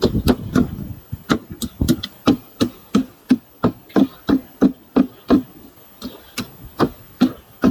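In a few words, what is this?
pounding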